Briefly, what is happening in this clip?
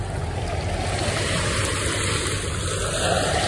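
Small waves washing and lapping on a sandy shore.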